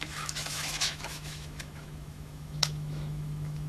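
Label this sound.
clicks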